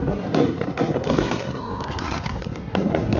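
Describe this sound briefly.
Aerial fireworks going off in a dense, continuous run of bangs and crackles, with people's voices calling out over them.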